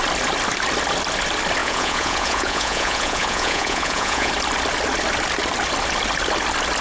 Narkūnai, Lithuania, winter sreamlet
streamlet at the sacred mound